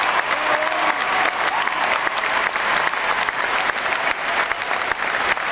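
Large arena crowd applauding and cheering: dense, steady clapping, with a few voices shouting over it in the first couple of seconds.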